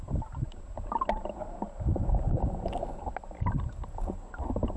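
Muffled water sloshing and irregular low bumps as heard from a camera under the water, with scattered sharp clicks throughout.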